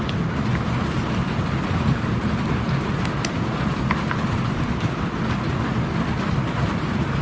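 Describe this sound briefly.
Steady rain falling on the shop roof, an even hiss, with a few faint clicks as the knife is handled in its sheath.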